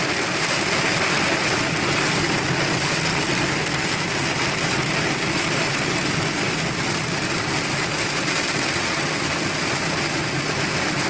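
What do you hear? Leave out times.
Heavy rain drumming on a car's windshield and body, heard from inside the moving car over steady road and engine noise.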